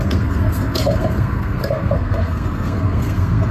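Light scattered clicks and taps from handling a jar of peanut butter and its screw lid as it is opened, over a low steady hum.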